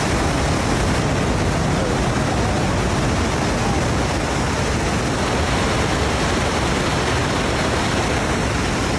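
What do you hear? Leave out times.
The Rhine Falls, a large river waterfall, heard close up: a loud, steady rush of water crashing over rocks.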